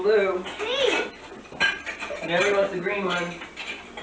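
Plates and cutlery clinking, with a sharp clink a little under two seconds in, under indistinct talk from several people.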